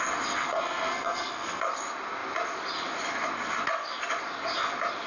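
Chopping in a kitchen: a sharp knock about every half second to second over a steady background hiss, with faint high chirps between the knocks.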